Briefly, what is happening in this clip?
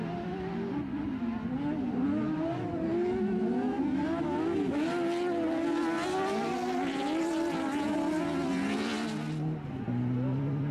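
Several off-road racing cars and buggies at high revs on a dirt autocross track, their engine pitches rising and falling as they accelerate and shift.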